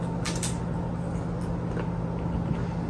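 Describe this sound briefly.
A low, steady hum.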